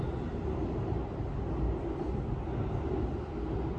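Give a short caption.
Loud, steady low rumble of passing vehicles, even throughout with no clear rise or fade.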